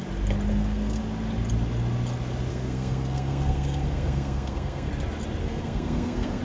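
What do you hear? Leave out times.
A Ford's engine heard from inside the cabin while driving.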